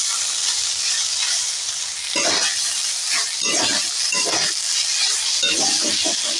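Ground sesame paste sizzling as it fries in oil in a kadai, with a metal spatula scraping and stirring it against the pan in repeated strokes.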